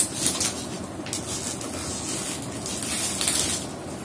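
Rustling and scraping of hands working at a white iPad box to slide the tablet out, in short bursts, with the longest about three seconds in.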